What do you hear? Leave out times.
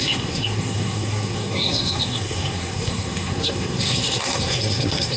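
Forest birds chirping and trilling, with rapid series of calls, over a steady high-pitched insect drone.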